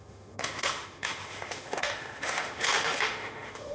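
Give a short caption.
White packaging tray and earphone cable being handled while the neckband earphones are pulled out: irregular clusters of small crackles and clicks.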